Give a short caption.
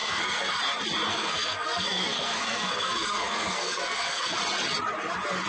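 Turning gouge cutting a spinning end-grain wooden candlestick on a Record Power wood lathe.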